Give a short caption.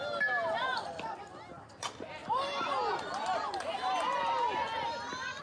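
Many high girls' voices shouting and chanting over one another from the sidelines.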